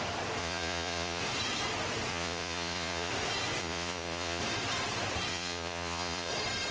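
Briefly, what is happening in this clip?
Automatic fish-processing machine and plastic modular conveyor running: a steady mechanical clatter and rumble with brief high squeals now and then.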